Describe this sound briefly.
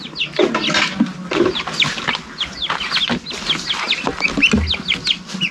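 A hen clucking while her chicks peep in many short, high cheeps as they go into the coop.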